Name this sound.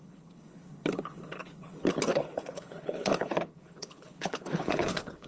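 water pouring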